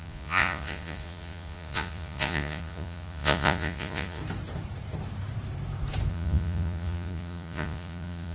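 Metal side cutters clicking and scraping against a short cotter pin in a bicycle's rear disc brake caliper, in irregular sharp clicks.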